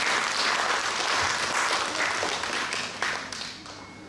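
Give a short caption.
Audience applauding.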